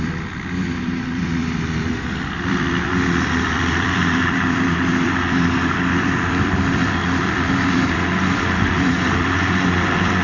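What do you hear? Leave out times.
Claas Jaguar 820 self-propelled forage harvester working under load.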